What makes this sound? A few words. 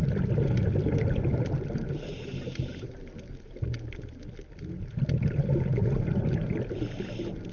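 scuba bubbles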